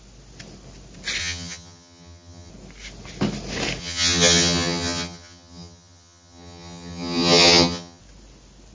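Handling noises from paper-wrapped firecracker bundles and their paper packaging on a desk: rustling and scraping in three short bursts, the loudest near the end.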